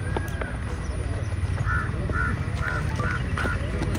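A bird calling: a run of about five short, evenly spaced calls in the second half, over a low outdoor rumble.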